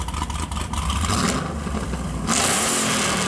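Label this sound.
car engine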